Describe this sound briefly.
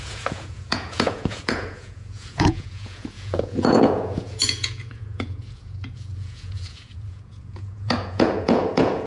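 Hammer tapping a steel rod set against the inner dust shield of a tractor front wheel hub, working the shield loose so the inner bearing can come out. First come scattered knocks and metal clinks with one harder strike.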